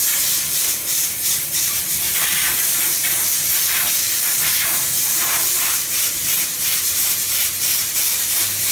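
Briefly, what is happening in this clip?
Handheld steam cleaner gun blasting steam onto a kitchen exhaust fan.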